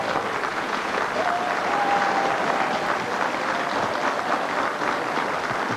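Studio audience applauding steadily, a dense even clapping with no pause.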